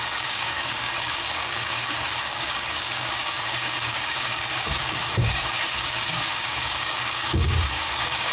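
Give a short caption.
Pork frying in chili-curry paste in a nonstick pan, a steady sizzle, with wooden spatulas scraping and knocking against the pan as it is stirred now and then.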